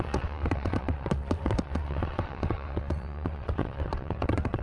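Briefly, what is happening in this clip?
Fireworks display.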